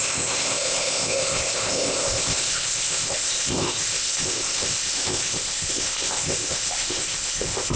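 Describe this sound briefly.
Diced onion frying in oil in a frying pan, giving a steady sizzling hiss.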